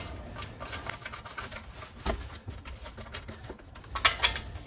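Wheel nuts being started by hand onto the wheel studs: faint metal clicks and scrapes, with a short run of sharper clinks about four seconds in.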